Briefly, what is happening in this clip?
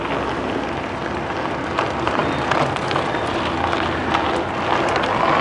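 Mountain bikes being pedalled up a steep paved climb close by.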